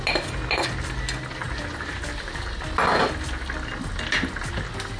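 Slotted spatula scraping green beans off a ceramic plate into a frying pan, with light clinks of utensil on crockery. A single sharp clatter of kitchenware about three seconds in is the loudest sound, and a fainter knock follows a little over a second later.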